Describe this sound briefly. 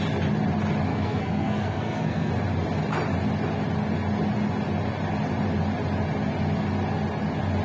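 Steady hum and rumble of a passenger train on the rails, heard from inside the rear cab.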